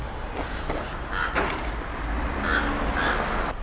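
Close-up biting and chewing of a crunchy breaded fried piece of food, with a few short throaty sounds in the second half.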